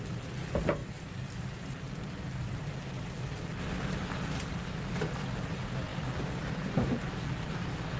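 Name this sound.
simmering sauce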